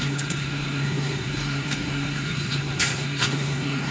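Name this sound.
utensils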